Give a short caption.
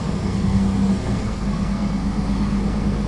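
Engine of a Solaris Urbino III 12 city bus under kickdown acceleration, heard from inside the bus.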